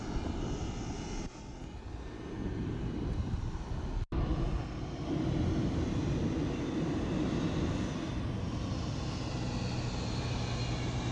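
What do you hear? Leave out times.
Jet engine noise from a McDonnell Douglas MD-88's rear-mounted Pratt & Whitney JT8D turbofans: a steady rumble with high whining tones.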